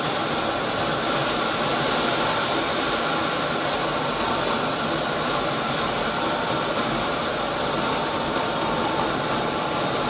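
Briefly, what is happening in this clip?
Steady jet aircraft noise in flight: a continuous rushing engine and air noise with a faint high whine.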